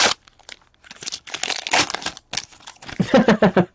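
Wrapper of a hockey card pack crinkling and tearing as it is ripped open by hand, in several uneven rustles, with the cards handled just after.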